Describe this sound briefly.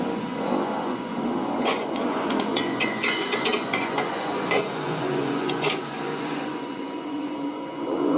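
Chipping hammer tapping slag off a fresh weld on an exhaust pipe.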